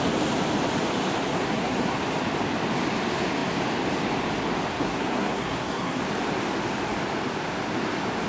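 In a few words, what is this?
ocean surf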